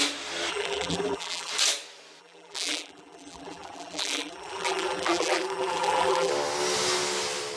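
JOK pneumatic brad nailer firing four sharp shots into pine, about a second apart, each a short crack. A few lighter knocks follow.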